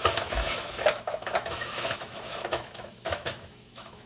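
Hand-cranked Brieftons 5-blade spiralizer cutting a peeled sweet potato into noodles: irregular clicking and scraping of the crank and blade, thinning out near the end.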